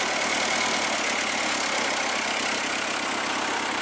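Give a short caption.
Farm tractor's diesel engine running steadily at an even speed, heard up close from the driver's seat.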